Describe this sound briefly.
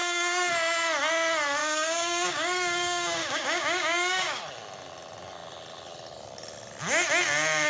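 Husqvarna 390 XP two-stroke chainsaw bucking logs: three cuts at high revs, the engine pitch dipping and wavering as the chain works through the wood, with quieter gaps between them.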